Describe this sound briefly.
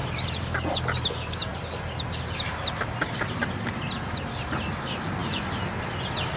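Newly hatched chicks peeping rapidly around a broody hen on her nest, while the hen clucks low and steady.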